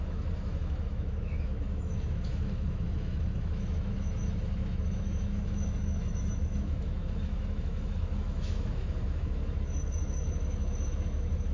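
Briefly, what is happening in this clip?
Gillig Phantom transit bus heard from inside the cabin while under way: a steady low engine and road rumble, with a few sharp rattles from the body and fittings.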